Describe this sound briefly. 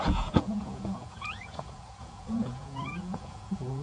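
Baby monkey giving short, high squeaking cries now and then, with a few sharp clicks and rustles.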